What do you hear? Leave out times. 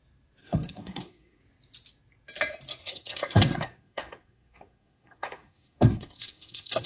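Metal tools clicking and clinking in about four short spells: a socket wrench with a 3/8-inch socket and extension being fitted onto a nut on an old motor and worked.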